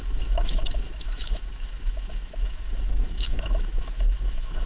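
Rope-climbing gear being handled: a few sharp metallic clicks from the ascender and carabiners, the loudest about three and a half seconds in, over a steady low rumble on the body-worn camera's microphone.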